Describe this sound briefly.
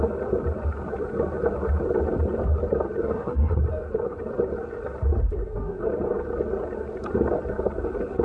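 Muffled underwater sound picked up through a waterproof camera housing.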